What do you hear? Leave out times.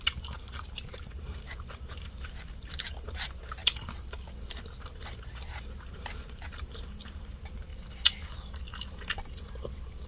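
A person chewing a mouthful of spicy instant ramen noodles close to the microphone.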